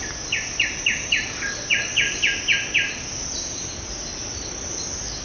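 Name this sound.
bird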